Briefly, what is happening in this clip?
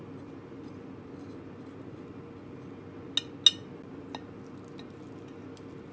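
Metal knife clinking against a glass baking dish while cutting a steamed sweet potato: scattered sharp clinks.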